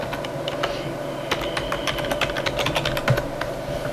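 Keys tapped on a computer keyboard as a password is typed, a quick uneven run of faint clicks, with one louder keystroke a little past three seconds in.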